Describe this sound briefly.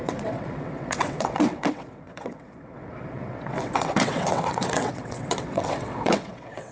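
Plastic water bottle repeatedly flipped and landing on a hard surface.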